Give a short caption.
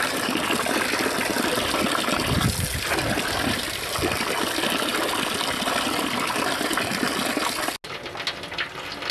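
Water from a hose gushing steadily into a metal basin full of small fish while a hand swishes them to wash them.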